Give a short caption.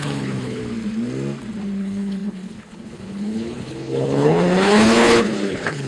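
Toyota Land Cruiser 80 series engine revving hard and held at high revs as the truck ploughs through a mud hole, with mud and water splashing.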